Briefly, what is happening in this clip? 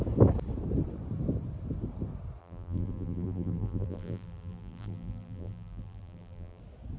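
Wind buffeting the microphone.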